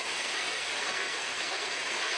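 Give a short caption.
Florida East Coast freight train's hopper and gondola cars rolling past: a steady rolling rattle of steel wheels on rail, with thin high wheel squeals coming and going.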